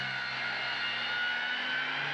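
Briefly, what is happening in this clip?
Electric angle grinder with a 60-grit sanding disc running under load as it sands a wooden door frame, giving a steady high whine.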